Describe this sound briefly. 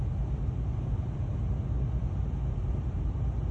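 Steady low drone of a semi-truck's diesel engine with tyre and road noise, heard inside the cab while driving on a snow-covered highway.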